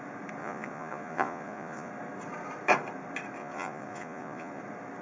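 Small sharp clicks and taps of DIP RAM chips being handled on an Apple IIe memory expansion card, the two loudest about a second and a half and two and a half seconds in, over a steady faint hum.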